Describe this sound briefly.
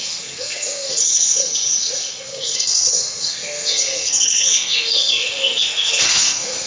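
Morning birdsong.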